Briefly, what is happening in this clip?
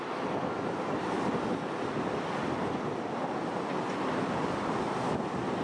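Heavy wind buffeting the microphone, mixed with the steady roar of a Virgin Atlantic Boeing 787's jet engines at takeoff power as the airliner rolls and climbs out.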